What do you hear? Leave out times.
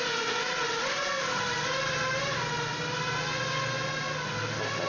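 A 5-inch FPV quadcopter in flight: the high whine of its four motors and propellers, wavering up and down in pitch as the throttle changes.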